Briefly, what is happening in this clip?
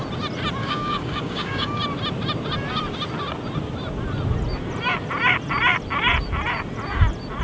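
Seabird colony calling: repeated pitched cries over a low wind rumble.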